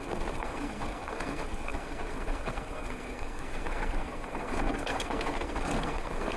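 Mountain bike rolling down a dirt and rock singletrack: tyres crunching over the trail, with frequent clicks and rattles from the bike as it goes over stones.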